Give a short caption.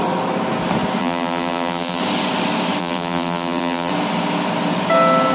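Automatic car wash running, heard from inside the car: a steady rush of water and machinery on the car.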